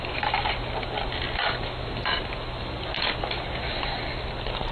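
Several faint, sharp plastic clicks and knocks from handling a small portable TV while its internal batteries are taken out. The loudest click comes about one and a half seconds in.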